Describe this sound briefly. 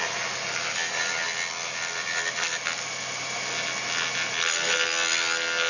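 CNC router milling a bubinga block with a vertical end mill: a steady spindle whine over the rasping noise of the cutter cutting wood. The tone shifts a few times as the cut changes.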